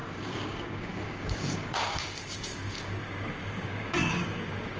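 Metal clicks and knocks of a portafilter being twisted and locked into the group head of a stainless-steel espresso machine, loudest about two seconds in, then a ceramic cup set down with a clack on the metal drip tray grate about four seconds in.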